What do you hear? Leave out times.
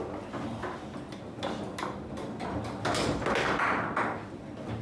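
Foosball table in play: irregular sharp clacks and knocks of the ball being struck by the rod figures and rods hitting the table, with several much louder bangs of hard shots.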